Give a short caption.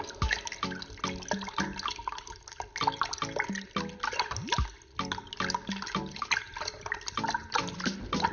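A tightly packed crowd of koi carp splashing and slurping at the water surface as they jostle with mouths open, a constant run of quick wet splashes and gulps.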